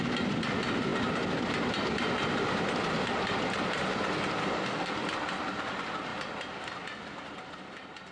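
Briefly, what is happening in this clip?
A train passing.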